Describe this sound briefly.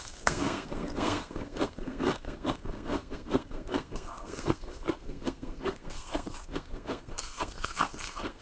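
Freezer frost being bitten and chewed: a continuous run of close, crisp crunching.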